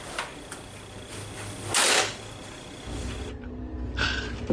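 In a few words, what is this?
knock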